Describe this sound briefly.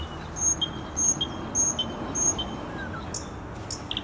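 Small birds chirping.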